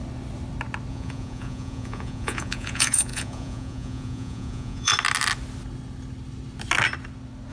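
Tiny plastic toy dishes and a small plastic dish rack clicking and clattering against each other and the box floor, with a few faint clicks, then three short rattling bursts about two seconds apart, the middle one loudest.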